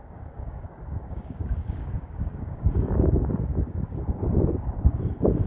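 Wind buffeting the microphone outdoors: an uneven low rumble that gusts and eases, with no machine running.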